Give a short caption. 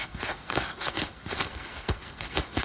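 Paring knife slicing through the stitching that holds a Velcro name tape strip onto a uniform, with faint, scattered scratchy snicks and cloth handling.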